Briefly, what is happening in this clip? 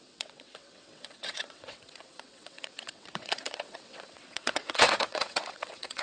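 Plastic toys handled and knocked about on a bed: scattered clicks and clatter.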